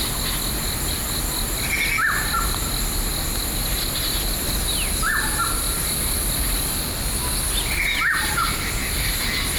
Jinshan, New Taipei City - Natural environmental sounds
Jinshan District, New Taipei City, Taiwan, 11 July 2012, 07:32